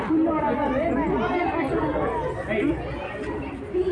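Crowd chatter: many people talking at once, their voices overlapping with no single clear speaker.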